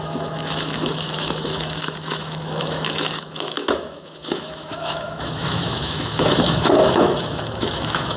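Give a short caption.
Plastic bubble wrap crinkling and rustling as it is handled and pulled off a packed box.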